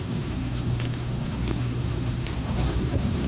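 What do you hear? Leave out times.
Pizza rolls on a baking tray sizzling faintly, with scattered small pops and crackles. A steady low hum sits underneath.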